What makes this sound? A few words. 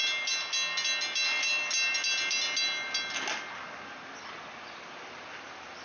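crossing bell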